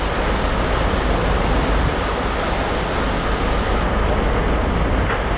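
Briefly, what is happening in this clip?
Steady rushing of water churned up by the propeller wash of the car ferry Ferry Katsuragi as it gets under way.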